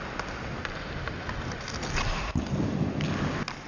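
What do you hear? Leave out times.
Hockey skates scraping and carving the ice, with sharp clicks of a stick handling a puck.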